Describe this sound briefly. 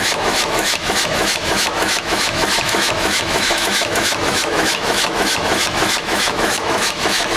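Power hammer forging a glowing-hot iron bar.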